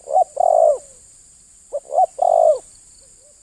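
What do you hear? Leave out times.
Spotted dove cooing its repeated phrase: a soft short note.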